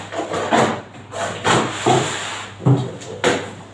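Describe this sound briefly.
A deep freezer's cardboard shipping box and packing being worked open by hand: irregular scraping, rubbing and knocking of cardboard.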